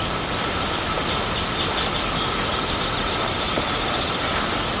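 Steady faint background hiss of ambient noise, with a faint high thin tone and a few faint ticks about two seconds in. No rifle shot.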